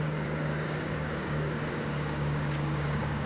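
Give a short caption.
Scania 111 truck's six-cylinder diesel engine running, its engine speed rising and falling several times.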